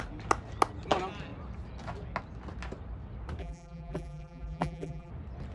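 A quick run of four or five sharp knocks or claps, about three a second, then a few single ones spread out more widely, over a steady low outdoor background.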